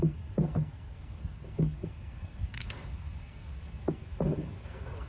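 A series of dull knocks, about eight at irregular spacing, with a short hiss a little after two and a half seconds in, over a steady low rumble.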